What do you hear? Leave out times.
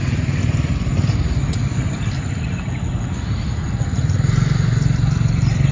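Open-air field ambience: a steady low rumble with faint scattered high ticking above it.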